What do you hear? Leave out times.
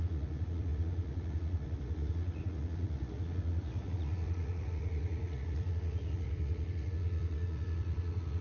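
Diesel passenger train standing at a station platform, its engines idling with a steady, deep, unbroken rumble.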